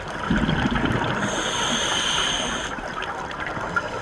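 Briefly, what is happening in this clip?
Scuba regulator breathing heard underwater.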